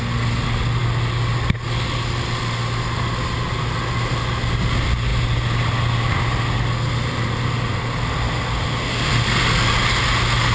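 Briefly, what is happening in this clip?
Small jump plane's engine droning steadily inside the cabin.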